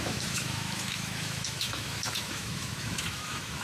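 Scattered light clicks and taps of chopsticks against bowls as people eat, over a steady low rumble.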